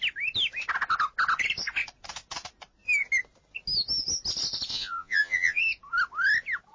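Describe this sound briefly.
White-rumped shama singing nonstop: a varied run of loud, clear whistled phrases that glide up and down, mixed with fast harsh chattering notes and only brief pauses.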